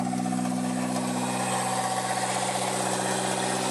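Toyota 4E-FTE turbo four-cylinder engine idling steadily and a little high on its first ever start, running with no exhaust system fitted.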